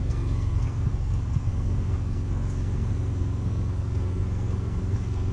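Semi truck's diesel engine running steadily, heard from inside the cab: an even low drone with steady tones. A sharp click right at the start.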